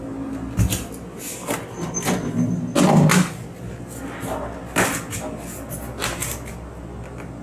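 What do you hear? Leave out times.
A few scattered light clicks and knocks.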